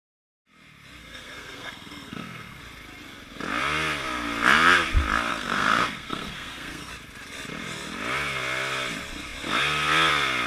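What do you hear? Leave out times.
Yamaha YZ dirt bike engine revving up and falling back again and again under hard riding, close to a helmet camera.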